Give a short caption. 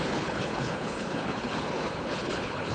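Steel wheels of a freight train's tank wagons rolling and clacking over the rails as the last cars move away.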